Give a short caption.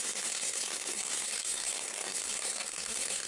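Stick (manual arc) welding on steel box section. The electrode is struck in a few short bursts.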